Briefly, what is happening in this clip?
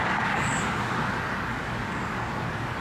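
Road traffic nearby.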